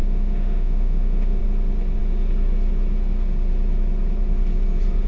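Heuliez GX 127 city bus's diesel engine idling steadily while the bus stands still, a constant low hum.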